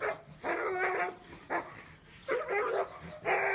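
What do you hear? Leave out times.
Dog barking.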